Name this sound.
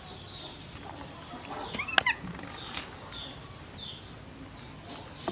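animal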